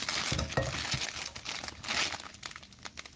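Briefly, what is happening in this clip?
Plastic food packaging crinkling in bursts as it is handled.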